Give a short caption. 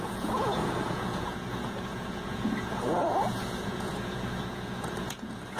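Paper booklet being handled, its glossy fold-out page shifting and pages turning.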